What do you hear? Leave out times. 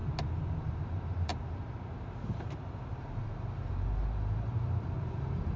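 Road noise inside a car cabin: a steady low rumble of engine and tyres while driving slowly through town.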